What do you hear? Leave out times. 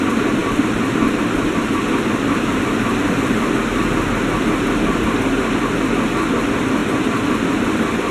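Steady, even background noise with a low hum and hiss and no distinct events, like a room fan or air conditioner running.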